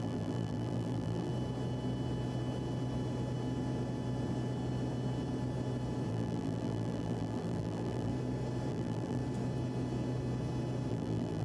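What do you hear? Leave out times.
Embraer 145 jet cabin noise: the steady drone of its turbofan engines and airflow, a deep hum under an even rush, with several faint steady whine tones above it.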